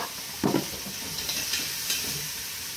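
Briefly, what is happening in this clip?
Chopped celery, onion and green pepper sizzling in melted butter in a stainless steel pot, with a spoon scraping and knocking against the pot as they are stirred. A few sharp knocks stand out.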